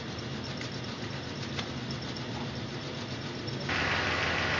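Engine idling with a steady low hum. About four seconds in, the sound steps up suddenly, louder and with a strong hiss.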